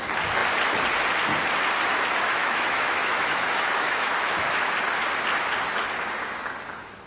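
Concert-hall audience applauding, dying away about six and a half seconds in.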